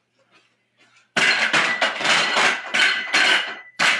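Dumbbells being set down, clattering and knocking in a quick run of hard strikes that starts about one and a half seconds in, after a quiet start.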